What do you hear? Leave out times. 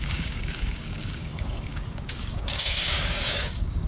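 Frothy, soapy water poured from a rock tumbler barrel through a mesh strainer into a plastic tub, splashing and running.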